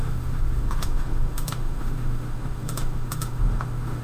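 A handful of light, sharp clicks from computer input, some in quick pairs, scattered over a few seconds above a steady low electrical hum.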